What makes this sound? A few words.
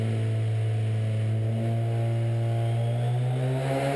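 rotary engine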